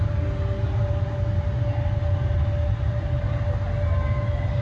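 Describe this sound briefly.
Steady low machinery hum with a constant high tone held above it, unchanging throughout.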